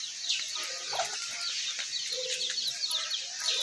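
A few short hen clucks, over a constant background of many small birds chirping rapidly in high, quick notes.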